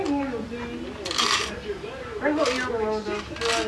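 A quiet, indistinct voice with a few brief light clicks, about one and a half seconds in and twice more near the end, as the plastic Lego model is turned in the hands.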